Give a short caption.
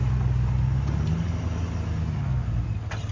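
Lifted Ford F-450 pickup's engine running as it drives slowly on a dirt trail.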